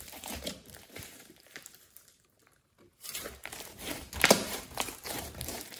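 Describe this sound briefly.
Thick glossy slime mixed with clay and glitter being kneaded, squeezed and stretched by hand, giving a dense, irregular wet crackling and clicking. It breaks off briefly a few times.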